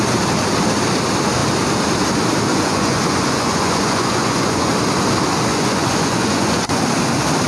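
Small waterfall pouring over a rock face into a churning pool: a loud, steady rush of falling water, with a momentary break about seven seconds in.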